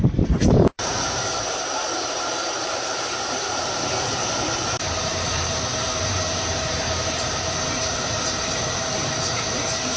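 After about a second of loud low rumble and knocks, a handheld hair dryer runs steadily, a constant rush of air with a faint motor whine, blowing over a dog's coat.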